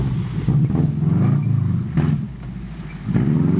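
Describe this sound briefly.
Subaru car engine revving hard under load as it drives through mud and water.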